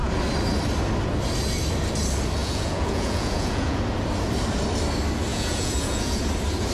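Freight cars of a CSX manifest train rolling past close by: a steady, loud rumble of steel wheels on rail, with a faint high wheel squeal coming and going.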